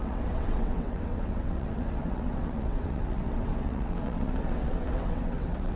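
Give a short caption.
Diesel MAZ city bus heard from inside while driving: a steady low engine drone with road noise and a faint high whine.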